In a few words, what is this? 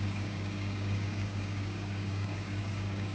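drain pump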